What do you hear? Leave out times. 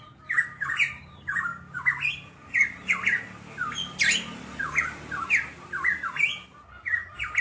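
Caged pitohui ('cucak emas Papua') singing loudly in a fast, unbroken run of short, sharp, chattering notes.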